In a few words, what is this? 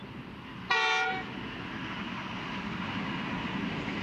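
passenger train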